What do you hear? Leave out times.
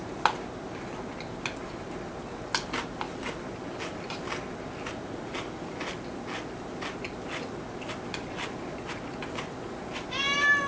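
Light clicks of chopsticks against bowls during a meal.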